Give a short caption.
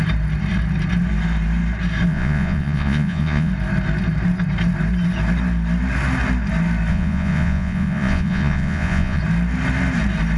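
Polaris RZR 1000XP side-by-side's parallel-twin engine running hard while racing, its pitch rising and falling over and over with throttle.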